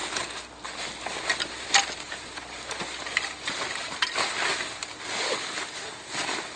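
Kifaru Long Hunter backpack being handled: its fabric rustles and its straps and buckles scrape, with scattered small clicks.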